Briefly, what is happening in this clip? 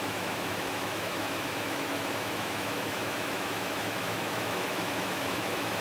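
Haas CNC lathe turning a bicycle front hub: the spindle running with the tool cutting.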